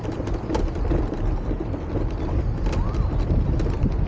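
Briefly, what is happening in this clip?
Open-air market background noise: a steady low rumble with scattered sharp clicks and knocks.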